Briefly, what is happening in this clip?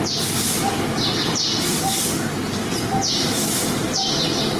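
Outdoor wildlife ambience.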